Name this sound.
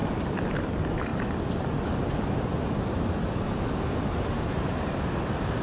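wind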